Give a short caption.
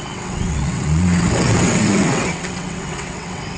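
Jeep Wrangler engine running steadily at low revs.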